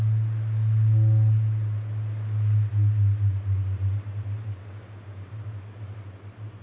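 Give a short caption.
Ocean ambience: a deep, steady rumble under a soft hiss like distant surf.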